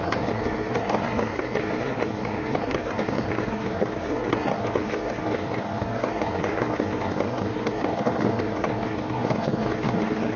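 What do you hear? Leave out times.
Model train of coal hoppers rolling past close by: a steady rattling rumble of wheels on track, with many fine clicks as the wheels cross the rail joints.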